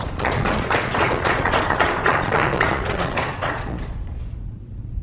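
An audience applauding for about four seconds, the clapping fading away toward the end, over a steady low hum.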